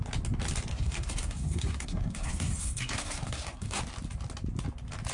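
Crinkly plastic potato-snack bag being handled and pulled open, a dense run of crackles and rustles, with a louder rasp about two and a half seconds in as the sealed top is pulled apart.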